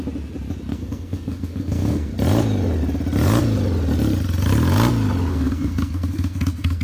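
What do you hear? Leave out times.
Custom Triumph motorcycle engine running loudly, revved up and down again and again, with sharp crackles from the exhaust throughout.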